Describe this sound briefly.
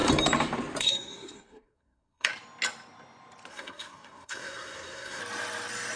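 Jet horizontal metal-cutting bandsaw running, its blade cutting through a steel plate.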